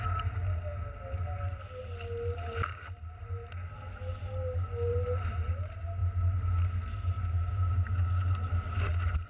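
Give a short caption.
Wind buffeting a board-mounted camera's microphone and water rushing past a kite foilboard riding at speed, with a steady high whine running through it and a few short clicks and splashes.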